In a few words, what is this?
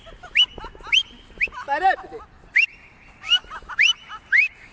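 whistle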